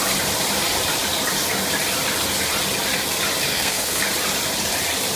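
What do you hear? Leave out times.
Steady hiss of running water, even and unbroken.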